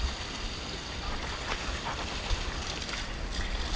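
Shallow river water sloshing and splashing, under a low rumble of wind on the microphone, with a few light knocks.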